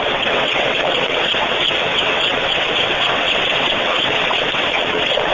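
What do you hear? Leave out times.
Steady night-time outdoor ambience: a dense chorus of rapid, high chirps over a continuous hiss.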